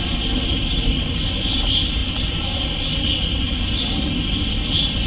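Low, steady background noise with faint, scattered insect chirping.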